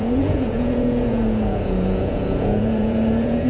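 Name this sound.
car engine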